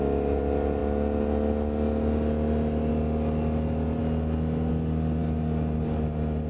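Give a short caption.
BMW F800GT's 798 cc parallel-twin engine and exhaust, heard from the rider's seat while riding at a steady pace.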